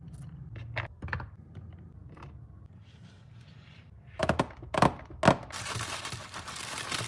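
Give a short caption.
Sharp snaps and clicks of milk-chocolate bar pieces being broken and set down on a wooden tray.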